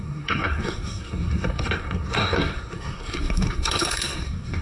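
Hand tools clicking and clinking against a chainsaw's metal parts in separate sharp clicks, then a quick run of rapid clicks about four seconds in.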